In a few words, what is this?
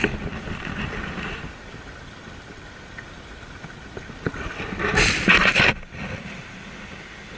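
water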